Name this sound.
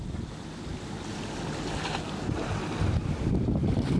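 wind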